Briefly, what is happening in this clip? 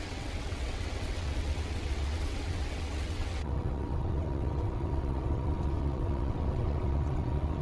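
Volvo semi truck cruising on the highway, heard inside the cab: a steady, loud low rumble of engine and road.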